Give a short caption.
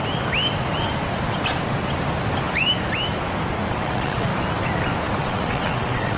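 Several wild birds calling.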